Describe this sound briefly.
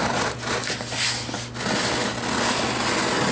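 Blade slicing along the taped seam of a cardboard box: irregular scraping and tearing of packing tape and cardboard.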